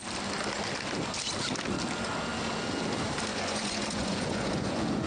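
Wind rumbling on the microphone over the steady low hum of a small outboard motor, with crackling splashes from a hooked barracuda thrashing at the surface, mostly in the first two seconds.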